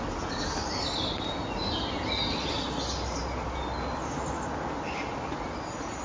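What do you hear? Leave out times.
Wild birds chirping and singing at intervals over a steady outdoor background hiss.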